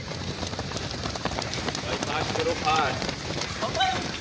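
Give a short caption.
Footsteps of a large group of runners on a dirt track.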